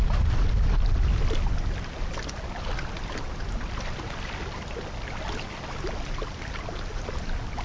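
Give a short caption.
Wind buffeting the microphone.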